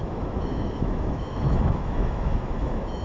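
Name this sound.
variometer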